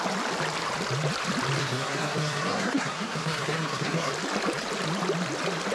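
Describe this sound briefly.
Shallow creek water rushing over rocks in a riffle, a steady rush.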